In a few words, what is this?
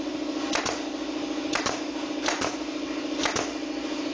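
nail gun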